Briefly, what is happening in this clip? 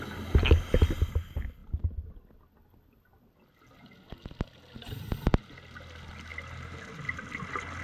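Scuba regulator breathing underwater.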